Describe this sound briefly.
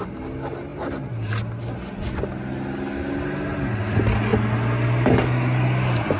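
A pen scratching on book pages as paperbacks are signed.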